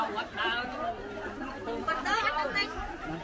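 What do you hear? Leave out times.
Several people talking at once, in Khmer: overlapping conversation and chatter among a close crowd.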